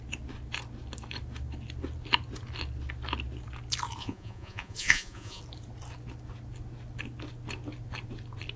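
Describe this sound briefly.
Close-miked biting and chewing of Lab Nosh protein cookies: many small crisp crunches and crumbly clicks over a steady low hum.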